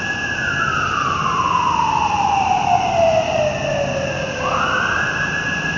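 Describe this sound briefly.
A siren wailing in a repeating cycle.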